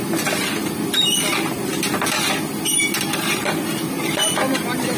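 A long-handled metal ladle stirring a large metal cooking pot of curry, knocking and scraping against the pot's sides and rim about a dozen times at irregular moments, over a steady low rumble.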